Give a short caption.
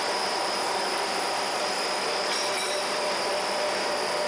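Fish feed extrusion line running: loud, steady machine noise from its motors, gear reducers and screw barrels, with several steady whining tones and a few light clinks.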